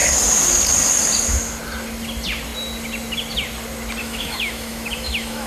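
A faint outdoor insect chorus: a steady, high-pitched buzz that cuts off after about a second and a half. Several short, falling chirps follow.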